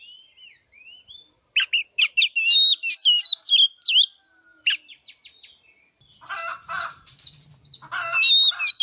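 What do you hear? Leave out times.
Oriental magpie-robin (kacer) singing in about five bursts with short pauses between them, mixing clear varied whistled notes with rasping chatter.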